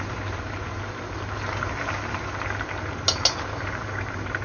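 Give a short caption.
Water boiling in a wok with carrots and broccoli, over a steady low hum.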